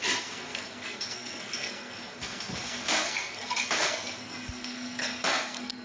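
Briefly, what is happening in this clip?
Glass-bottle liquid filling and capping machine running: a steady motor hum under rapid clicking and clinking of glass jars and metal parts on the conveyor.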